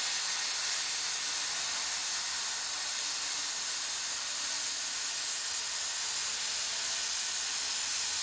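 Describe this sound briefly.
Cutting torch slicing through three-quarter-inch steel plate: a steady, continuous hiss of the cutting jet.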